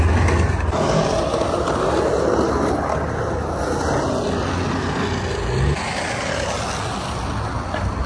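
Skateboard wheels rolling and carving on the concrete of a skate bowl, a steady rolling rumble, with a single knock about five and a half seconds in.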